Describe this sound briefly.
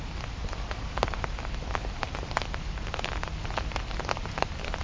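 Light rain pattering, with many small sharp drops landing close by at irregular moments over a low steady rumble.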